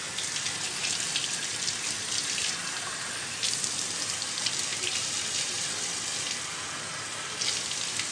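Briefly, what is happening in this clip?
Water running from a chrome mixer tap into a sink basin, splashing as blood is washed off hands rubbed under the stream and water is scooped up onto the face.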